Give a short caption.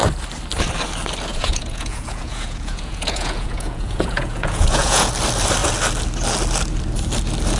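Plastic wrapping and packing foam crinkling and rustling as they are pulled off a mobility scooter's tiller.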